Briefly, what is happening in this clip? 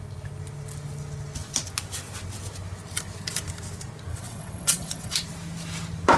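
Blue painter's tape being torn into short strips and pressed onto the corners of a small wooden tray: scattered crisp ticks and rips.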